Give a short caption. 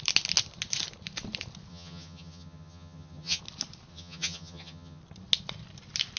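A sterile needle packet being crinkled and torn open by gloved hands.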